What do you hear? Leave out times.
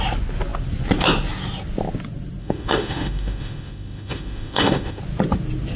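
Knife chopping on a cutting board.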